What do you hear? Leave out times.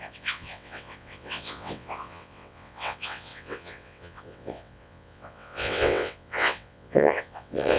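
Close-miked eating: crunchy bites and chewing in short bursts.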